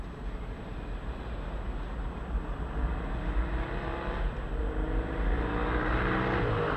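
Milan articulated 4600-series tram passing close by as it pulls away, its wheels rumbling on the rails under a whine that rises in pitch as it speeds up. The sound builds to its loudest as the car goes by, then cuts off abruptly near the end.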